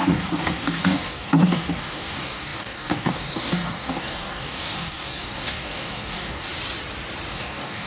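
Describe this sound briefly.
Insects chirping steadily in a high, pulsing drone, with dull thumps and knocks from handling a hoe and a plastic watering can.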